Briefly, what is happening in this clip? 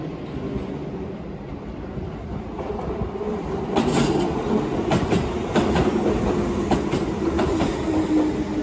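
Keihan 5000 series commuter train rolling past at low speed.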